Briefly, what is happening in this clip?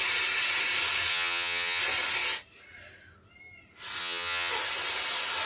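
Breaths blown by mouth into the valve of a clear vinyl beach ball.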